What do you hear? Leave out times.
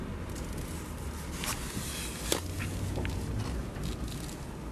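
Car cabin noise while driving: a steady low rumble of engine and tyres heard from inside the car, with a few scattered clicks.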